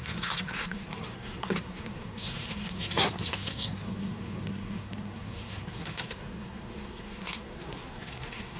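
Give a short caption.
A small cardboard earphone box being opened by hand and its paper user guide and leaflets pulled out and unfolded: scattered clicks and taps of cardboard with paper rustling.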